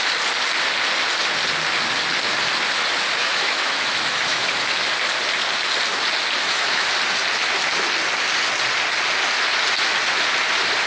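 Heavy rain falling steadily on foliage and a wet concrete yard: a constant hiss of rain dotted with countless small drop ticks.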